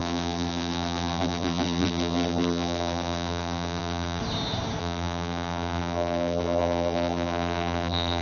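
Horn of an NJ Transit ALP-45DP locomotive sounding once for about a second, about two-thirds of the way through, over the steady rumble of the train out of sight down the line.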